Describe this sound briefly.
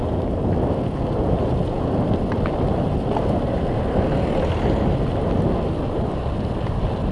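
Wind rushing over the microphone of a camera on a moving mountain bike, a steady low rumble, with a few faint clicks from the bike.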